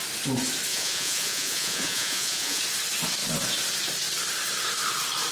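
Oil sizzling and crackling steadily in a frying pan on a gas stove.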